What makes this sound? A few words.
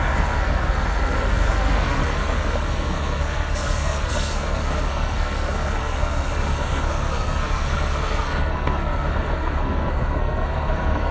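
truck engine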